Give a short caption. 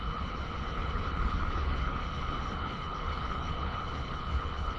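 Wind buffeting the camera microphone over the steady drone of a 2001 Honda CBR600 F4i's inline-four engine cruising on the road.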